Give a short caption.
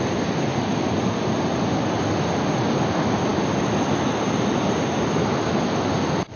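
Steady rush of a mountain stream tumbling over a small waterfall and rocky cascades.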